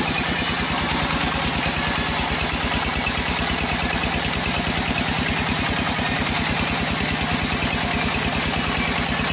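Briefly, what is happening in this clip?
Bandsaw sawmill running steadily while its blade cuts lengthwise through a large log. The machine hums with a fast, even pulse and slowly gets louder.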